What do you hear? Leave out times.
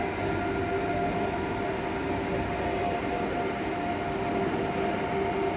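SNCF TER double-deck electric train giving off a steady electric hum.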